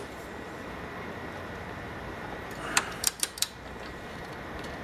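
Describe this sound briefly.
Torque wrench on a 17 mm socket tightening a scooter's front axle nut toward 40 foot-pounds, clicking in short groups as it is worked.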